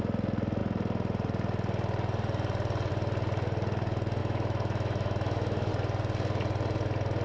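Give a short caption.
Small engine of a 7¼-inch gauge miniature railway locomotive running steadily at an even, low pitch, with a rattly mechanical clatter over it.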